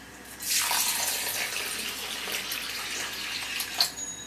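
Water poured from a steel mug into a bowl of red lentils to rinse them: a steady splashing pour starting about a second in and stopping near the end, with a light click as it stops.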